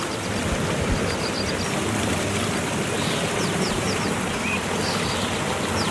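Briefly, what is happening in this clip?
A steady hiss of running water with small birds calling over it: quick high chirps and short trills of rapid notes, repeated throughout.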